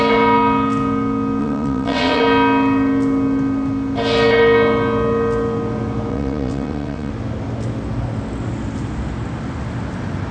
Laurier-Est, Montreal, QC, Canada - Église Saint-Stanislas de Kostka
Recording of Église Saint-Stanislas de Kostka's bells and around traffic at noon.